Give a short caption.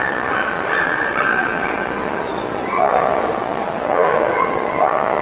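A dog whining on a high, steady pitch.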